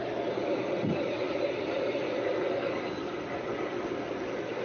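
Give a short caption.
Handheld hair dryer blowing steadily as wet hair is dried.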